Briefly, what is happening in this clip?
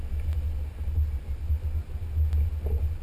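Low, muffled rumble of a Jeep driving slowly along a rough dirt trail, picked up by a camera mounted on its hood.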